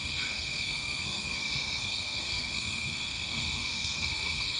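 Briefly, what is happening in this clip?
Insects chirping faintly.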